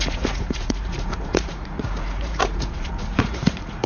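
A basketball bouncing on a wet outdoor court: a few separate thuds at uneven spacing, the loudest about three and a half seconds in.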